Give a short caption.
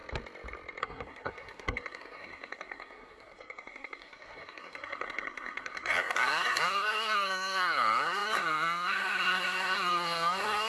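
Husqvarna chainsaw idling.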